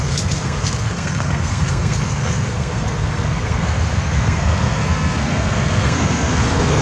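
Steady outdoor background noise: a low, fluctuating rumble under an even hiss, with a few faint ticks in the first couple of seconds.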